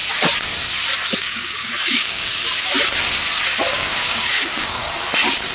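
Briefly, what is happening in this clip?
Fiber laser cutting machine cutting sheet steel: a steady hiss of assist gas from the cutting head, broken by many short crackling ticks as the beam cuts slots and pierces small holes.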